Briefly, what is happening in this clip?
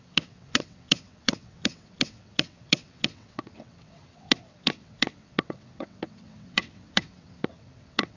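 A hammer striking the top of a small wooden stake, driving it into the dirt.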